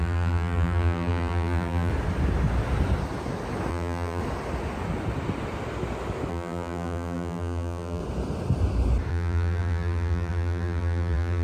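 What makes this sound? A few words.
wind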